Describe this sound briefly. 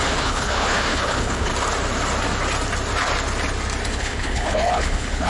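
Concrete conveyor truck running steadily under load, with a constant low engine hum and wet concrete pouring from the conveyor's discharge tube onto the slab.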